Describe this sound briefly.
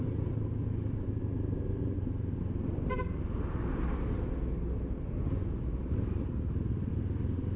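Motorcycle engine running steadily at low town speed, heard from the rider's seat.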